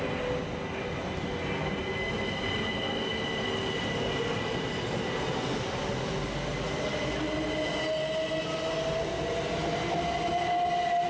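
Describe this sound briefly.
Southern Class 377 Electrostar electric multiple units running through the station.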